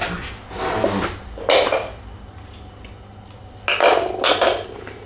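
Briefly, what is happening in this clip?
A series of short scrapes and clatters of hard objects being handled, in about five separate bursts with gaps between them.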